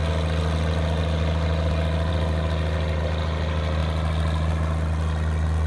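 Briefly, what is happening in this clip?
Antique tractor engine running at a steady low pitch under load as it pulls a weighted sled.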